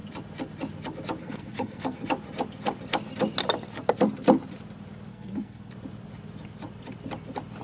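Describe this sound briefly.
Timber-framing slick pushed by hand through a wooden rafter, paring the tongue of a bridle joint: a run of short, sharp crackles and ticks as wood fibres split and shavings come off.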